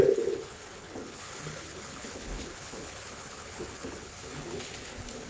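Stir-fried green beans and meatballs simmering in a wok with a low, steady sizzle while a spatula stirs them, with one sharp knock just after the start.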